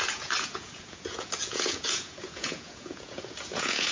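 Plastic toy packaging being handled and opened by hand: intermittent faint crinkles and small clicks, growing louder and busier near the end.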